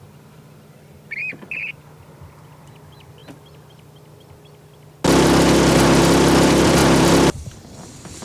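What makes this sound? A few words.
bird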